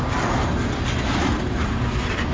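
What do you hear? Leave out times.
Freight cars rolling past close by: a steady rumble of steel wheels on the rails, with frequent irregular clicks and clanks as the wheels pass over rail joints.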